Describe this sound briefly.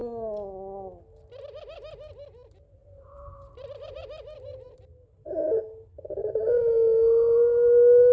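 Puter pelung, a domestic ringneck (Barbary) dove bred for a long voice, calling.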